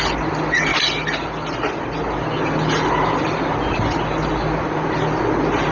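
Rats scrabbling inside a crowded glass-tank trap, giving a few sharp clicks and knocks against the glass (the loudest about a second in) over a steady hiss and low hum.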